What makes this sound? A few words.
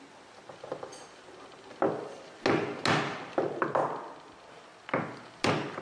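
hole punch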